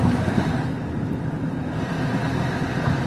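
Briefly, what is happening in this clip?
Steady road and engine noise inside a moving car's cabin.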